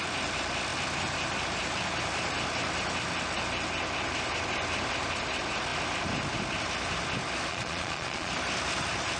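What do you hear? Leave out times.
The Caterpillar C6.6 ACERT six-cylinder diesel of a Challenger MT525B tractor running at a steady, low engine speed while the tractor is driven slowly.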